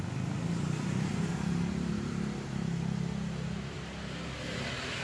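An engine running steadily nearby, with a low, even hum that rises slightly in pitch about half a second in.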